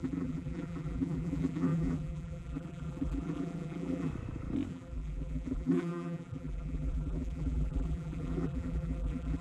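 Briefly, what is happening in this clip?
Dirt bike engine running along a rough trail, revving up and falling back several times.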